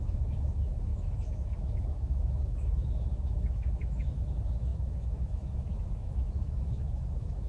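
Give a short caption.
Outdoor ambience: a steady low rumble of wind on the microphone, with a few faint, scattered bird chirps.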